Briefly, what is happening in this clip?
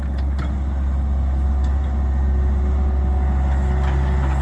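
John Deere 60G mini excavator's diesel engine running.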